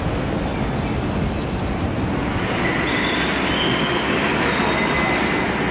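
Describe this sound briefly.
City street ambience: a steady low rumble of traffic and general town noise.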